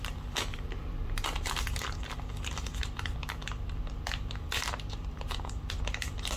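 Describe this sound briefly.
Packaging of a Xiaomi Smart Band 7 box rustling and crinkling in the hands, with scattered light clicks and taps.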